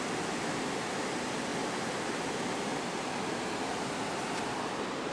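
Pedernales River in flood, muddy whitewater rushing over rock ledges in a steady, loud, unbroken rush of water.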